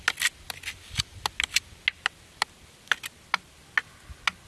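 Two wooden sticks swung like swords, clacking against each other in a rapid, irregular series of sharp knocks. The loudest knock comes about two seconds in.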